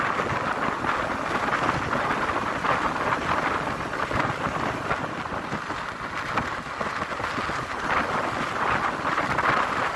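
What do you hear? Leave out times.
Steady wind rush on the microphone of a motorcycle riding at speed, with road noise underneath.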